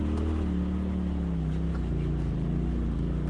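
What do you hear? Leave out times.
Polaris RZR side-by-side's engine running at low trail speed, heard from on board.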